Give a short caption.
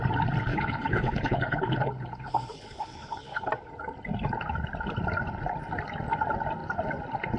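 Underwater sound of scuba breathing through a regulator: exhaled bubbles gurgling and bubbling.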